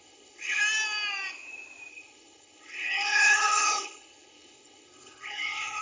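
Domestic cat meowing three times, each meow about a second long with a slight rise and fall in pitch; the middle one is the longest and loudest.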